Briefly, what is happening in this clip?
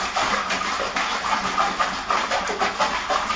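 Shower spray running steadily, hissing and splashing into a plastic tub of water as a wet small dog paddles its front legs in it.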